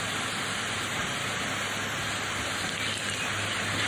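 Steady hiss with a faint low hum: the background noise of a digitised lecture recording.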